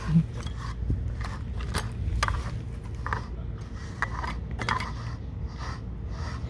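A cat grooming brush scraping through a cat's fur in repeated short strokes, about two a second, over a steady low background rumble.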